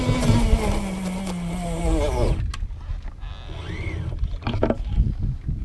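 Baitcasting reel spool whirring as line pays out behind a sinking two-ounce jigging spoon, its pitch falling steadily until it stops about two and a half seconds in. A sharp thump at the very start, with wind rumble on the microphone throughout.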